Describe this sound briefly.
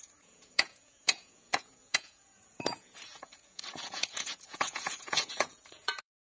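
Heavy iron cleaver chopping through a raw fish on a wooden board.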